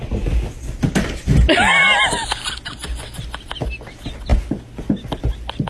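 A person laughing in bursts, loudest about one and a half seconds in, with a quicker run of short laughs near the end.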